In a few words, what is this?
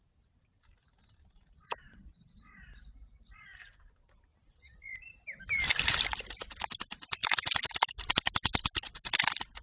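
bird bathing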